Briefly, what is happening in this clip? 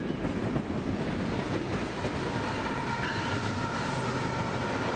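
A train rolling past: the continuous rumble of railcar wheels on the rails, with clacking over the rail joints.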